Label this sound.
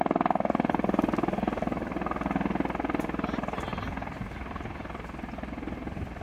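tiltrotor aircraft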